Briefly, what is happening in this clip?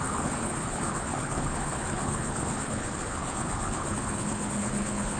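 Crickets trilling: a steady, very high, fast-pulsing chirr with no breaks, over a faint low rumble.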